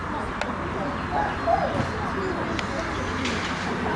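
Open-air field ambience with faint low cooing bird calls in the middle and distant voices. A single sharp crack comes about half a second in, and a fainter tick follows near three seconds.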